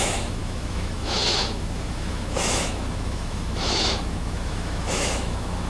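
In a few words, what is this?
breathing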